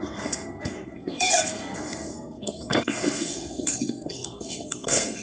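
Spoon clinking and scraping against a dish while eating, in irregular short taps and scrapes, the loudest a little under one and a half seconds in.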